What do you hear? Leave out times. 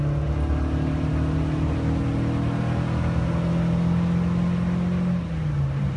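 Classic Alfa Romeo Giulia's four-cylinder engine heard from inside the cabin, running hard around a race track.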